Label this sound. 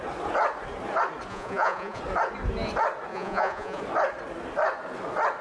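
dog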